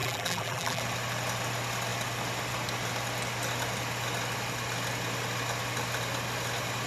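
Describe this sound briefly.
Metal lathe running with a fly cutter spinning in its chuck, facing a small steel block held on a milling attachment: a steady machine hum with a constant low drone. The light cuts are flattening the block's convex face.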